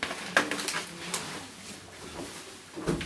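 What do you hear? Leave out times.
Scattered knocks, clicks and rustling of an acoustic guitar being picked up and handled as the player settles in, in a small tiled bathroom.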